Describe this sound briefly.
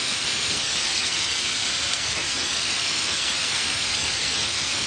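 Light rain falling, a steady even hiss with no separate drops or thunder standing out.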